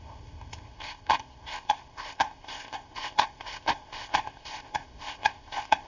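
Wrench tightening a nut on a Solex 3800 moped's frame, gently, not forced: a run of short metallic clicks, about two to three a second.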